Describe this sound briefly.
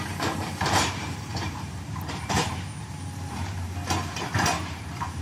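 JCB tracked excavator's diesel engine running steadily as it digs, with frequent short knocks and clatters over the engine hum.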